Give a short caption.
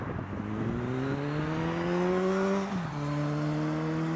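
Motorcycle accelerating past.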